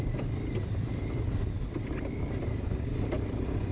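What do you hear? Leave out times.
Wingless spec sprint car engine heard from the cockpit, running steadily at low revs.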